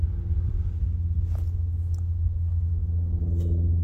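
A steady low mechanical hum with a few faint clicks over it.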